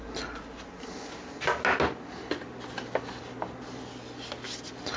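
A few light clinks and knocks of a metal spatula and a serving platter being handled, the loudest pair about two seconds in, then a few softer ticks, over quiet room tone.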